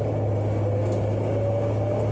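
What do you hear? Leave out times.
Cummins ISL diesel and Allison B400 automatic transmission of a New Flyer D40LF bus heard from inside the cabin, the transmission running without torque-converter lockup.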